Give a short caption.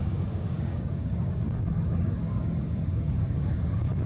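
Jet engines of a British Airways Airbus A320-family airliner on final approach with gear down, passing close by.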